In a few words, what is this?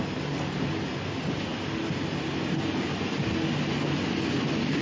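train carriage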